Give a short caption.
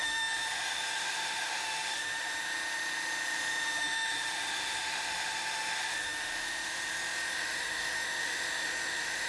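Belt sander running steadily while a steel knife blade cut from a circular saw blade is held against the moving belt and ground, a high motor whine over a grinding hiss. The pitch drops slightly a few times as the blade is pressed in.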